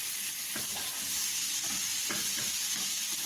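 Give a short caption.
Chopped onion sizzling in a frying pan.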